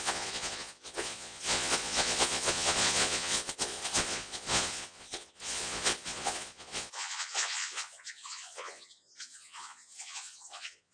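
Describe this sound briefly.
Water and gravel sloshing and grinding in a plastic gold pan being shaken and dipped in a creek to wash off the light material.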